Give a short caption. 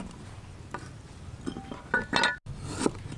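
Cleaver cutting food on a wooden chopping board.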